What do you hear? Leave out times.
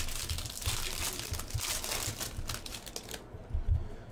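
Foil wrapper of a 2015 Bowman Draft jumbo trading-card pack being torn open and crinkled as the cards are pulled out.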